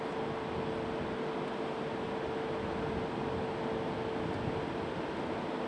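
Steady machinery hum: an even, unbroken drone with a constant mid-pitched tone running through it.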